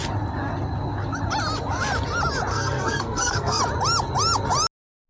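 Newborn puppies whimpering: a run of short, high, rising-and-falling cries, about three a second, starting about one and a half seconds in and cutting off suddenly near the end, over a faint low rumble.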